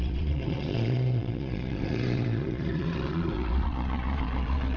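A car engine with a loud exhaust running and revving lightly, a steady low rumble that rises and falls a little in pitch.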